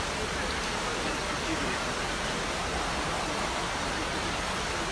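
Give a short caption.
Fast-flowing floodwater rushing steadily.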